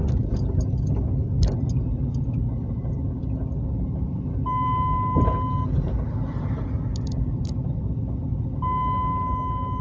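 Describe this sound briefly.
Steady road and engine noise heard from inside a moving car, with scattered clicks and rattles.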